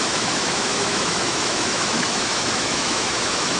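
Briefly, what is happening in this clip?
Small waterfall pouring steadily into a rocky pool, a constant rush of water.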